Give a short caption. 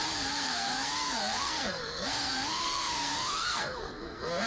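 FPV racing quadcopter's brushless motors and propellers whining loudly. The pitch wanders up and down with the throttle over a steady hiss of prop wash.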